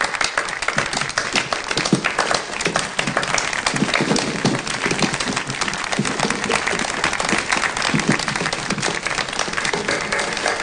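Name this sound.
audience applause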